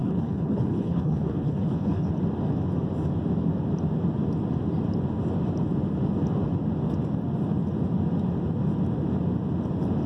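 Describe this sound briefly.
Steady drone of an Airbus A319's jet engines and rushing air, heard inside the passenger cabin during the climb after takeoff.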